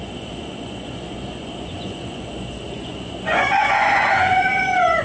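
A rooster crowing once, a single call of nearly two seconds that begins a little past halfway and drops in pitch at its end.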